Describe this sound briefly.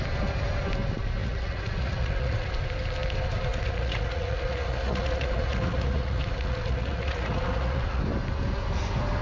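Wind buffeting a handlebar-height action camera's microphone as a bicycle rolls along a paved path, a steady rumble, with a faint hum underneath that slowly drifts in pitch as the riding speed changes.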